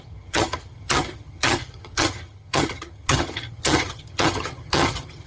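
Hammer blows on a Kenmore canister vacuum cleaner: ten sharp hits at an even pace of about two a second.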